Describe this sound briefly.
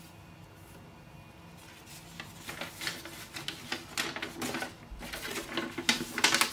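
A folded paper instruction leaflet handled and unfolded.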